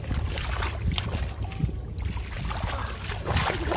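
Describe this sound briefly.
Shallow water sloshing and splashing as someone wades through a flooded paddy, pushing a metal pot through the water and working his hands in it, with many short irregular splashes.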